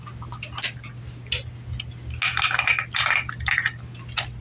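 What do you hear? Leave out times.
Irregular metallic clicks and clacks from a black-powder percussion revolver being handled, its loading lever worked down and back and its parts moved by hand.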